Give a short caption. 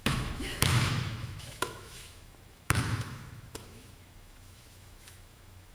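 A basketball banging on a hardwood gym floor as it is shot and bounces.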